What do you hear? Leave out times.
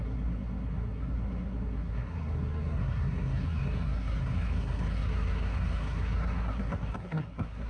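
An engine running steadily.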